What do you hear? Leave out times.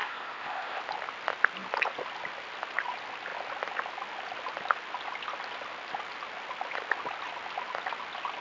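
Small waterfall trickling steadily over rock into a shallow pool, with many small sharp clicks and splashes as a Coues whitetail buck laps water.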